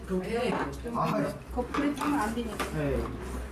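Chopsticks and utensils clinking and tapping against bowls, plates and the stew pot as people eat at a table, in a string of short irregular clicks, with low voices in between.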